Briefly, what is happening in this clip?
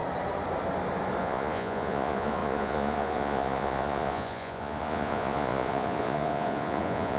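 A DB Cargo Class 66 diesel freight locomotive and its train of open box wagons passing, with a steady, gradually louder rumble and clatter of wheels on rails and faint wheel squeal.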